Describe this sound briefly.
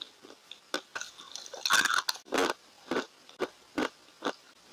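Crisp crunching bites and chewing of a dry, chalky lump of clay, close to the mouth.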